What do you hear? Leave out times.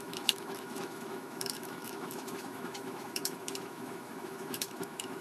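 Ratchet of a click-type torque wrench clicking in short runs as small bolts are tightened to 10 N·m, over a steady low background hum.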